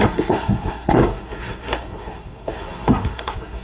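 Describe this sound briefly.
Plastic shrink wrap being torn and crinkled off a cardboard box by gloved hands, with the box's flaps pulled open.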